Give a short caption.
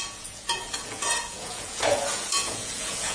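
Metal spatula scraping and clinking against the sides and bottom of an aluminium pot in repeated, irregular strokes as potatoes and fenugreek leaves are stirred in oil, over a steady frying sizzle. The potatoes are sticking to the pot, so they are being stirred firmly.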